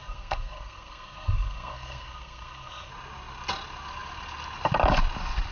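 Handling noise close to the microphone: clicks and rustling of hands working small items and a cloth at a waist bag, with a low bump about one and a half seconds in and a louder scuffing clatter near the end, over a faint steady background hum.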